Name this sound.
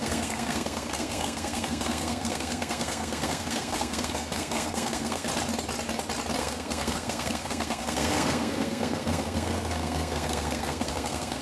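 car engine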